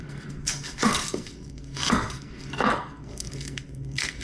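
Chef's knife cutting through an onion onto a cutting board: a handful of separate, irregularly spaced strokes, three of them louder, as the onion is trimmed and split before peeling.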